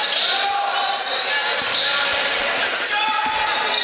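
Gym noise at a high school basketball game: a crowd murmuring in a large echoing hall, with a basketball being dribbled on the hardwood floor and a few short sneaker squeaks.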